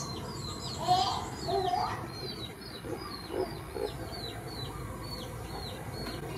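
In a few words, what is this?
bird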